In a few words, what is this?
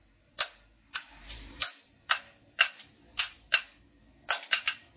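hammer on anvil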